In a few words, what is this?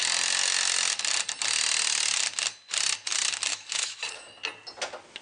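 power driver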